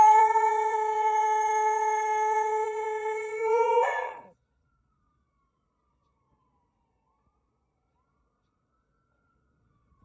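A Chorgi dog howls one long, steady howl for about four and a half seconds, mimicking an ambulance siren. The howl turns up slightly in pitch and then breaks off.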